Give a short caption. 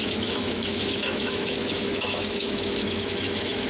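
Hot oil sizzling and crackling steadily in a wok as battered fruit fritters deep-fry.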